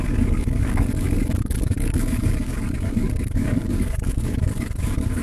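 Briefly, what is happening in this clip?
Steady road and engine noise inside a moving car's cabin, mostly a low rumble, with a few faint clicks.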